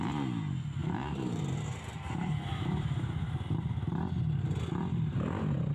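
Motocross bike engines revving at the start line, blipped up and down in pitch over and over, with more than one bike running at once.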